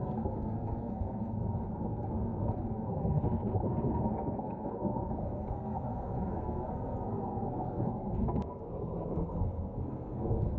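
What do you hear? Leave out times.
Muffled underwater rumble with steady gurgling of air bubbles, heard through a camera below the surface; the air pumped into sea-walking helmets escapes in streams of bubbles.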